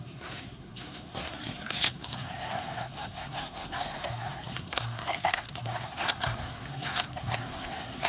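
Hands squeezing and rubbing wet turmeric soap shavings in water, working up a lather: a run of short, irregular wet clicks and rubbing against the bowl.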